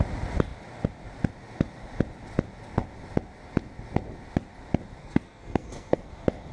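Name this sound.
clicking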